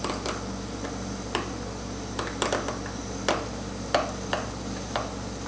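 Steel seal-carving knife cutting into a small stone seal: a string of short, sharp clicks and scrapes at irregular intervals as chips of stone break away under the blade.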